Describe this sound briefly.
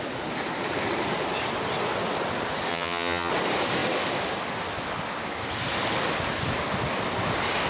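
Small waves breaking and washing up a sandy beach.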